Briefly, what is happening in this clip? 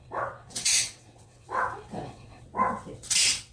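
Large dog whimpering in several short cries while its nails are clipped, with three sharp, loud snaps among them.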